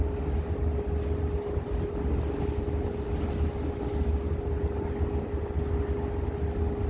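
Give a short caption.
ADL Enviro 200 bus under way.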